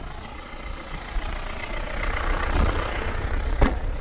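Vehicle engine and road noise building over the first three seconds as a small pickup truck passes on a rough road. A single sharp thump comes near the end.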